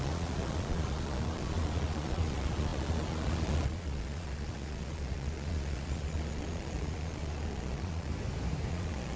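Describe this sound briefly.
Huka Falls: the Waikato River pouring through its narrow rock chute, a loud, steady rushing of white water.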